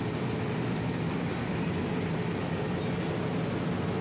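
Metro train standing at the platform with its doors open, its equipment running with a steady hum over a constant rushing noise.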